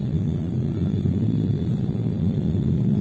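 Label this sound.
engine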